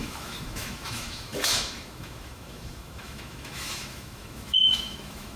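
A single short, high-pitched chirp about four and a half seconds in, cutting in suddenly and fading quickly, with a brief hiss earlier and a few light knocks like footsteps near the end.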